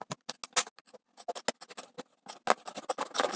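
Scissors cutting through a thin plastic yogurt-container lid: a run of short, crisp snips and crackles, thickening into denser, continuous cutting near the end.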